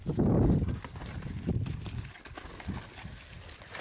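Dull low thuds and scuffing of someone working by hand and with a wooden stick in dry earth and plants. The loudest thud comes about half a second in, with softer knocks later.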